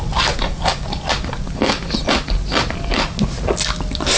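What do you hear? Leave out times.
Close-miked chewing of crunchy food.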